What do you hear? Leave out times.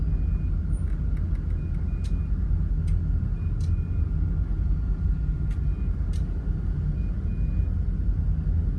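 Steady low rumble aboard a container ship under way in a rough sea, with a faint steady hum above it and scattered faint ticks.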